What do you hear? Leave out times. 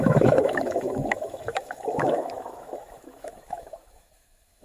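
A phone is plunged into seawater beside a boat.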